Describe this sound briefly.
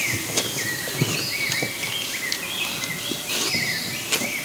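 Small birds chirping over and over, short quick calls one after another against a faint outdoor hiss.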